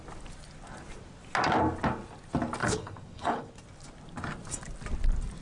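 Hands working masala paste into a whole guinea fowl on a metal tray: wet slaps and squelches, with several sharp knocks as the bird is turned against the tray.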